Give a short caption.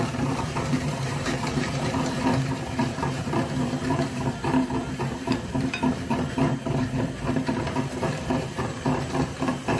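Electric meat grinder running: the motor hums steadily while the auger turns with a fast, rattling knock as a white ball tumbles in the metal feed throat and is ground down.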